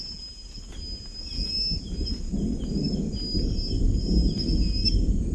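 Night rainforest ambience: a steady high insect trill with small chirps above it, over a low rumbling noise that builds from about a second in.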